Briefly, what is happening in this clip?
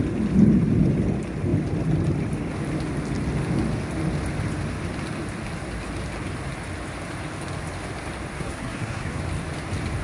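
Thunder rumbling over steady rain in a thunderstorm.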